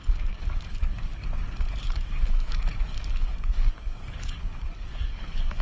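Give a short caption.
E-bike ridden fast over a dirt forest trail: a steady rumble of tyres and wind on the microphone, with frequent sharp clicks and rattles as the bike jolts over bumps.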